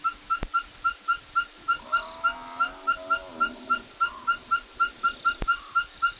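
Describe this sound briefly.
Night sounds of the African bush.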